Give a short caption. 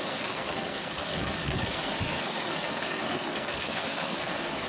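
Heavy rain pouring steadily, a dense even hiss.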